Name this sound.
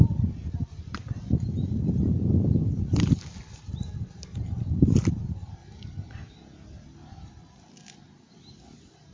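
handling noise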